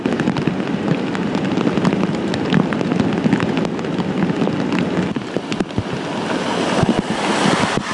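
Torrential rain pouring and muddy floodwater rushing, a dense hiss dotted with sharp drop and splash impacts. It turns hissier near the end and cuts off abruptly.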